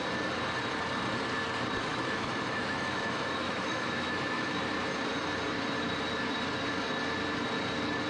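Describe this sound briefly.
1941 Axelson engine lathe running under power: a steady mechanical drone of turning gears, with several constant whining tones.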